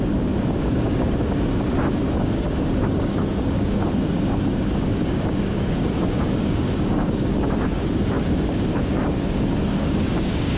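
Outboard-powered speedboat running at speed: a steady engine drone under heavy wind buffeting on the microphone and the rush of water along the hull.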